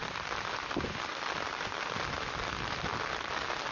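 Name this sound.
rain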